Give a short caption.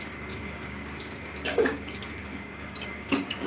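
Steady hiss from a gas stove heating oil in an open aluminium pressure cooker.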